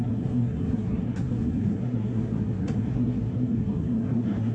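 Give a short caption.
Steady cabin noise of a Boeing 787-9 in flight: the rumble of its GEnx-1B turbofans and the airflow over the fuselage, with a constant low hum running through it.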